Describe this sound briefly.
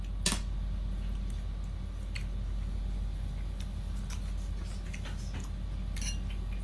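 A few sharp clinks of metal spoons against ceramic plates and bowls during a meal.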